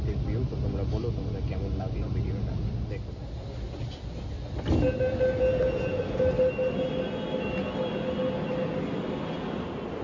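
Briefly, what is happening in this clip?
Metro train running, heard from inside the carriage as a steady low rumble.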